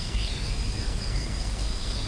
2x PZM microphones. Birds, Crickets, Bees.
Gelderland, Nederland